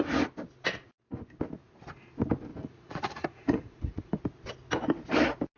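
Kitchen items being handled and set down on a granite countertop: an irregular run of sharp clicks and knocks, with several short swishing scrapes.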